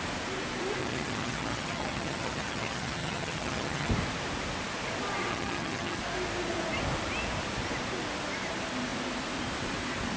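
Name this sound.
background noise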